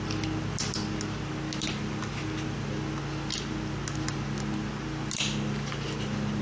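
Scattered sharp plastic clicks as a cable tie is pulled tight with a hand tensioning tool, the tie's teeth ratcheting through its head; the loudest click comes about five and a half seconds in.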